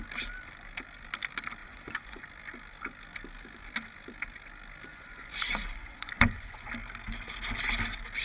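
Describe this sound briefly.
Small water waves splashing and slapping against the hull of a Victoria radio-controlled sailboat under sail, heard close up from its deck, with irregular sharp slaps over a steady wash of water noise.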